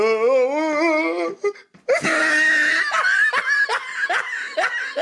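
Women laughing: a long wavering laugh, then after a short break a run of short rising bursts of laughter, a few a second.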